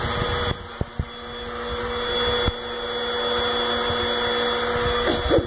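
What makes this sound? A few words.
vacuum cleaner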